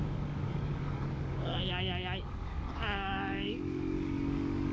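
Motorcycle engine running steadily at cruising speed, with road and wind noise on the microphone. About one and a half seconds in come two short wavering vocal sounds, each under a second long.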